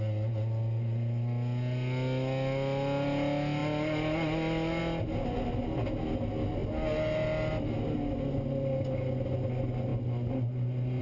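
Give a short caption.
Mazda Miata race car's four-cylinder engine heard from inside the cabin, accelerating hard through the gears: the pitch climbs steadily in each gear and drops back at each upshift.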